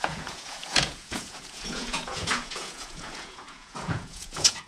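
Scattered knocks and scrapes from a plastic car bumper being handled close to the microphone, with a brief low grunt-like sound about two seconds in.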